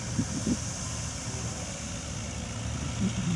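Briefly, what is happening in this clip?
A heavy vehicle engine idling steadily with a low hum.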